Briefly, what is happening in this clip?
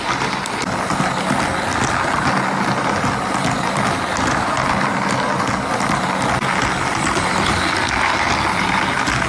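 Battery-powered toy train running around a circular plastic track.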